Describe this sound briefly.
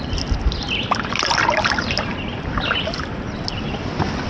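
Canoe paddling: soft paddle strokes and water splashing and dripping off the paddle.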